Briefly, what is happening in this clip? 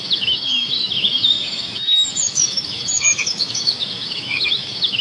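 Night-time frog chorus: many short calls repeating over a steady high-pitched trill, with a few higher falling calls now and then.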